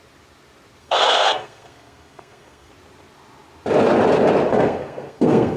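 Yaesu FT-60 handheld transceiver, tuned to a UHF satcom channel near 255.55 MHz, giving out bursts of noisy static through its speaker. It is near silent at first. About a second in comes one short burst, then two longer bursts near the end, each cutting off abruptly.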